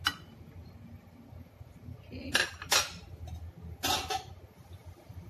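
Metal ladle clinking against a large aluminium cooking pot, a few sharp separate clinks: one early, two close together about two and a half seconds in, and one more a second and a half later.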